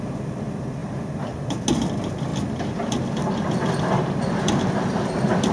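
Strong, typhoon-level gusting wind against a house: a continuous low rush that grows a little louder, with scattered small ticks and rattles.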